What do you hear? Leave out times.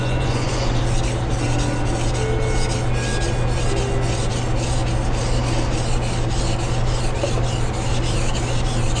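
Steel chef knife blade scraped back and forth across a Chosera whetstone in quick, rhythmic strokes, grinding one side of the edge to raise a burr.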